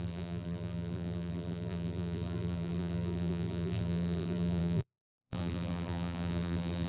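Steady low rumble with a faint steady hum, broken by a half-second dropout about four and a half seconds in.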